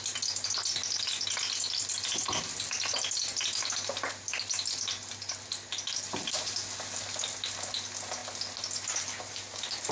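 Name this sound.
frying food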